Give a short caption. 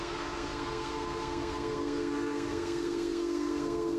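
Union Pacific 4014 "Big Boy" steam locomotive passing close by with its chime whistle blowing.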